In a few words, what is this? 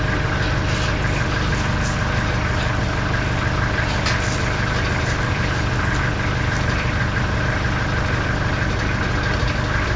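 forklift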